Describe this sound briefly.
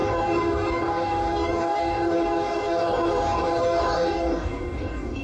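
Canadian Pacific diesel freight locomotive's multi-chime air horn sounding two long blasts, a short one and a final long one, the grade-crossing signal, as the train approaches. A steady low rumble runs underneath.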